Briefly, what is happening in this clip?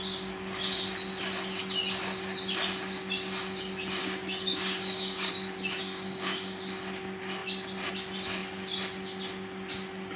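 Small birds twittering in rapid chirping trills, in two long stretches, over a steady low electrical hum. Light clicks and rustles come from eggs being turned in rice-husk bedding.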